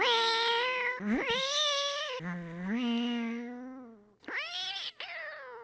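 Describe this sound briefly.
A person imitating cats with the mouth: about a dozen drawn-out meows in a row, many sliding up or down in pitch.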